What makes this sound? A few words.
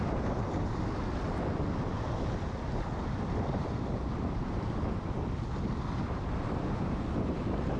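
wind and surf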